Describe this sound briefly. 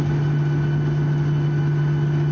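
Boeing 737-800 cabin noise while taxiing: the CFM56-7B engines at taxi power make a steady low drone with a fainter hum above it, heard from inside the cabin.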